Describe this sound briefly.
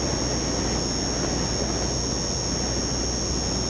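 Onboard sound of a radio-controlled aircraft in flight: its motor running with a steady high whine, over wind rushing past the camera.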